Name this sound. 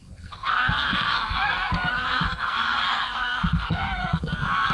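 geese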